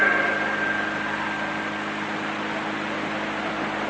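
Steady hiss and low hum of an old 1955 hall recording with no one speaking, with a faint high tone that fades away over the first two seconds.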